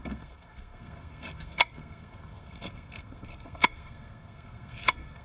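Kitchen knife knocking against a wooden chopping board while a root is pared: three sharp knocks a second or more apart, with fainter ticks of the blade between them.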